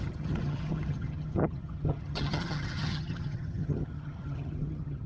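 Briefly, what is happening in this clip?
Wind on the microphone throughout.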